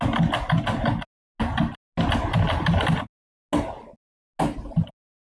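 Computer keyboard keys struck in quick runs of clicks as Ctrl+Z is pressed over and over, in five short bursts with silent gaps between them.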